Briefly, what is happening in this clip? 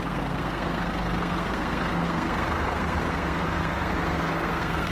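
Diesel engine of a truck-mounted aerial work platform idling steadily.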